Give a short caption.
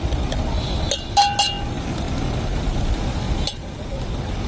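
A steel spoon clinking against a stainless steel mixing tin: a few light taps.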